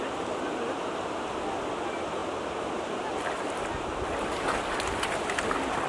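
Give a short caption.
Steady rushing noise of waves on the water and wind.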